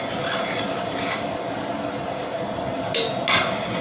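A metal spoon stirring sugar syrup in a stainless-steel pot, clinking sharply against the pot twice near the end, over a steady faint hiss.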